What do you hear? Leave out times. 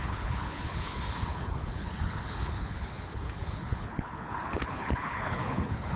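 Wind buffeting the phone's microphone.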